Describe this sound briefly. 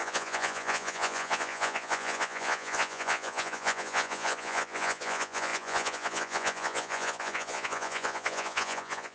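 Crowd applauding steadily, a dense patter of many hands clapping without a break.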